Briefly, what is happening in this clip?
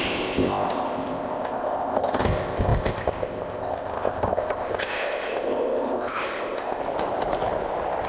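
Inline hockey skate wheels rolling over a plastic-tile rink floor, with frequent sharp clacks of sticks and puck.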